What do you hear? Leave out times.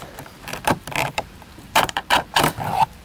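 Claw hammer driving nails into vinyl J-channel and siding.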